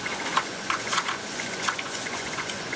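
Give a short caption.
Plastic deco mesh rustling and crinkling in irregular bursts as it is bunched and twisted by hand, over a steady faint hum.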